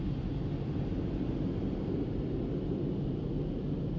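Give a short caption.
Automatic car wash machinery heard from inside the car.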